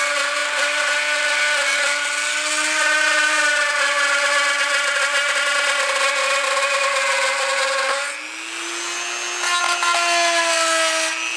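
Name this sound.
rotary tool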